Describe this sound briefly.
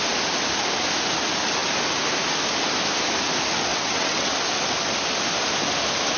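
Waterfall: many thin streams of water falling over a rock face and splashing into a pool, a steady hiss with no change.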